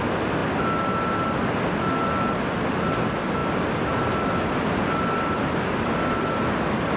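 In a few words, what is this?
reversing alarm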